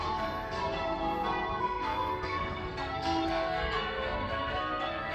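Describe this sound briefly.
Church tower bells ringing in a continuous, rapid succession of strikes, each bell's tone overlapping the ringing of the others.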